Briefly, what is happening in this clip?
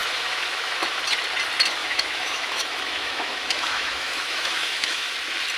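Chicken pieces and potato chunks sizzling steadily in hot oil in a metal kadai, with scattered clicks of a spatula against the pan. The sizzle slowly weakens.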